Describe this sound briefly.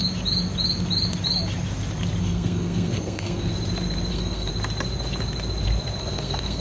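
Strawberry poison dart frogs calling.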